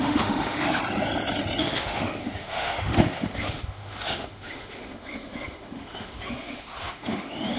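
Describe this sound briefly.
Large electric RC cars running on a dirt and grass track: a whining motor and drivetrain, with tyres on loose dirt.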